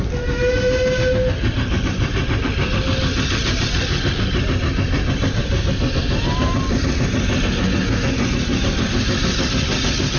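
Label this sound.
steam train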